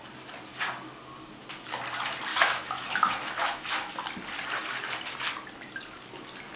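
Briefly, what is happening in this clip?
Hands swishing and rubbing a bunch of amaranth greens in a stainless-steel basin of water, with irregular splashes.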